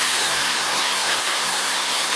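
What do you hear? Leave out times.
Waterfall: water falling and cascading over rocks in a steady rush.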